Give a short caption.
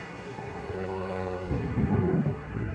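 Road traffic.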